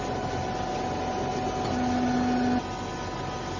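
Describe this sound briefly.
Vertical hydraulic baler's electric pump motor running with a steady hum.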